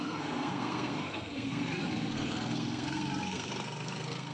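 A motor engine running close by, swelling to its loudest about two seconds in and easing off again.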